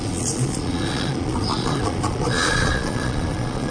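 Ballpoint pen scratching faintly across paper in short separate strokes, the longest about two and a half seconds in.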